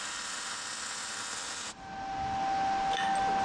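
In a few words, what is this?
MIG welder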